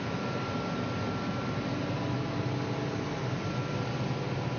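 Oil-injected rotary screw air compressor running: a steady, loud machine drone with a thin constant whine above it.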